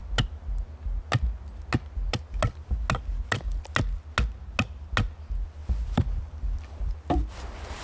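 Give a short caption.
Hatchet chopping a wooden tent stake to a point on a tree stump.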